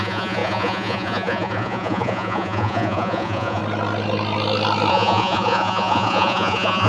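Mahindra Arjun Novo 605 DI-MS 4x4 tractor's diesel engine running steadily under the load of an 8-foot Shaktiman rotavator tilling soil. It grows a little louder about four and a half seconds in.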